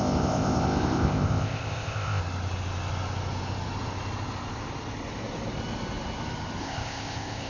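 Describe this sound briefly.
Paccar PX-9 8.9 L six-cylinder diesel of a Peterbilt 348 water truck running steadily as the truck drives, with the hiss of its front and rear water sprayers.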